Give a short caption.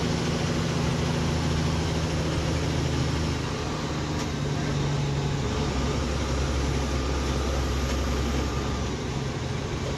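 MSRTC Shivshahi bus running, its engine a steady low drone that shifts in pitch.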